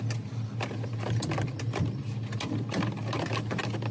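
Plastic cab pillar trim panel of a 2003 Chevrolet Silverado being pulled hard off its retaining clips, with a run of irregular sharp clicks and knocks from the panel and clips. The clips hold without breaking.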